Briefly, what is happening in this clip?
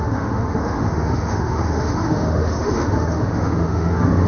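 A vehicle's engine running steadily as it drives slowly along a rough dirt track, heard from on board, with light rattles over the bumps.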